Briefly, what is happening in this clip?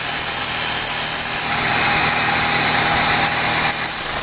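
Wood lathe running with a turning tool cutting into a spinning wooden leg blank.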